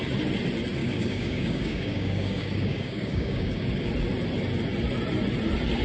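Pen-style tattoo machines running with a steady, even hum.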